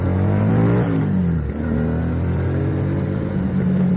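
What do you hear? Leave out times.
FKM Victorino 250i motorcycle engine running under way.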